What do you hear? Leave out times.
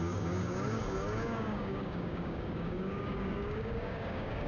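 Snowmobile engine running under way.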